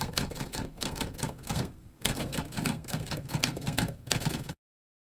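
Typewriter typing: rapid keystrokes with a short break about halfway through, cutting off suddenly a little after four and a half seconds in.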